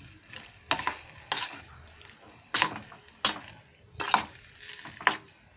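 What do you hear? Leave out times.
Metal spoon stirring potato sticks into tomato-onion masala in a stainless steel pot, clinking and scraping against the pot's sides again and again at an uneven pace.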